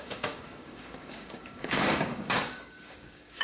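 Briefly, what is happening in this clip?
Over-the-range microwave door opened and a glass food-storage container handled and set inside.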